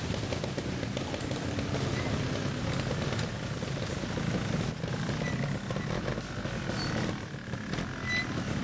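Vintage trial motorcycle engine running, with a rapid, continuous beat of firing strokes.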